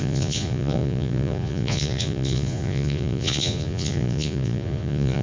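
Kitchen tongs faintly clicking and tapping against a metal baking pan as wet, dyed wool roving is shifted about, with the loudest tap near the middle. A low steady hum runs underneath.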